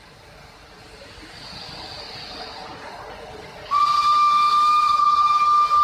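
Steam hissing from the EIR 21 steam locomotive, swelling a little about one and a half seconds in. About three and a half seconds in, its steam whistle cuts in loud and holds one steady high note.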